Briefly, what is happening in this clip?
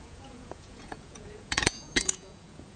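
Small brass lure parts and a metal tool clinking against a steel block: a few sharp, separate clinks, some with a brief ring.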